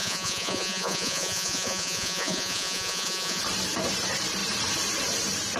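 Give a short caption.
Sliced onions and chillies sizzling steadily in a wok with a little water in the pan, stirred with a wooden spatula that knocks against the pan now and then.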